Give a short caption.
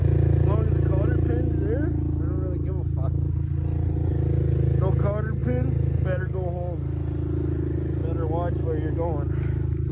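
Honda TRX250EX ATV's single-cylinder four-stroke engine running steadily.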